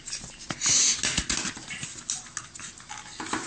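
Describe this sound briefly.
Scattered light clicks and knocks of small parts and tools being handled on a wooden workbench.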